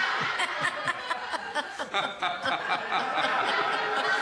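Sitcom audience laughter, a crowd laughing together, with scattered sharp claps through it.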